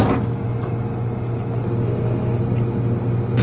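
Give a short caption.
Kitchen knife cutting and scraping fish on a wooden cutting board: runs of quick rasping strokes and taps as the flesh is filleted and the skin worked over.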